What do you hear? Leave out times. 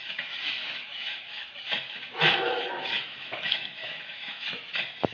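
Small kitchen knife scraping and tapping against a ceramic plate while slicing mango cubes off the peel, with a few irregular sharp clicks.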